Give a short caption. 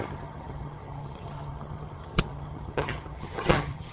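Knocks and clunks of a resin 3D printer being handled, lifted and set down on a metal baking sheet.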